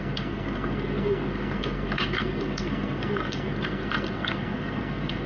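Hard plastic mixer parts clicking and tapping as they are handled, with a few sharp clicks about one and a half seconds in, over a steady low hum.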